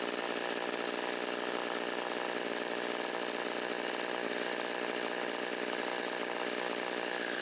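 Two-stroke gas chainsaw catching on a pull of the starter cord and running at a steady high speed for about nine seconds, then dropping in pitch and cutting out: a saw that stalls and struggles in the cold.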